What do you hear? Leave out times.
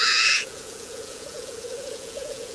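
Black grouse lek: a steady bubbling chorus from the displaying cocks, cut through by about a dozen loud hissing 'tchu-whee' sneezes in irregular clusters.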